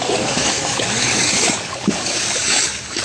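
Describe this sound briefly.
Fish trapped in a drag net at a pond's edge, splashing in the shallow water.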